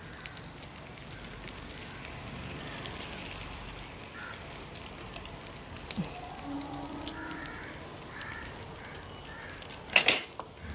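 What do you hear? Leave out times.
Egg-dipped stuffed buns sizzling steadily as they fry in hot oil in a glass pan.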